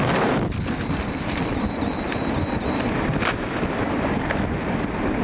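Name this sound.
wind noise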